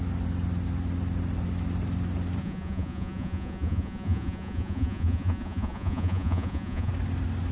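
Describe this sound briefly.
Small helicopter's rotor and engine heard from inside the cabin: a loud, steady, low drone.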